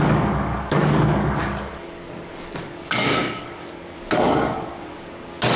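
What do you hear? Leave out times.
Sharp chopping and striking blows on the plastic connectors of a car engine wiring harness.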